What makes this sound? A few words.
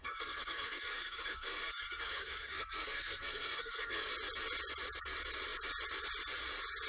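radio static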